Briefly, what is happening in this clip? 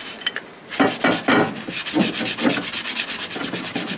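Scraping and scrubbing a wet cast-aluminium rotary-table part in degreaser.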